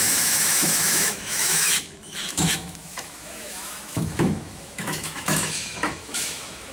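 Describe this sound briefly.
Cordless drill driving screws through a mortise lock's steel faceplate in two short runs, one spinning up in pitch. Scattered clicks and knocks of metal lock parts being handled.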